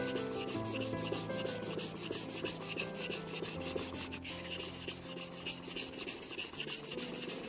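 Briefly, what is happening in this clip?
Steel blade of a warikomi santoku knife ground back and forth on a wet coarse #220 whetstone, a continuous gritty scraping of rapid strokes. The grinding thins the blade behind the edge.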